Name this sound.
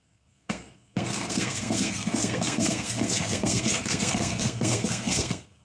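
spoon stirring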